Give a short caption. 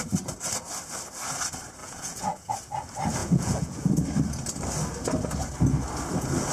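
A caver's oversuit and gloves scraping and rubbing against the cave rock as he wriggles up through a tight vertical squeeze, with short grunts and heavy breaths of effort.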